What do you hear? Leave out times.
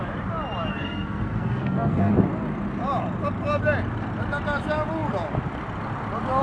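1955 Buick Special's V8 engine running at low speed as the sedan pulls slowly away, a steady low engine note.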